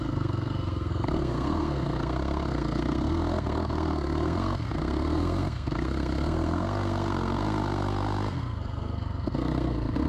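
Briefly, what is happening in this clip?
KTM 525 XC quad's single-cylinder four-stroke engine revving up and down under hard riding over a rough, rutted trail, with frequent knocks and rattles from the chassis hitting bumps.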